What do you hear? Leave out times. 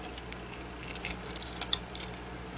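Small sharp clicks of LEGO plastic pieces being pressed and handled.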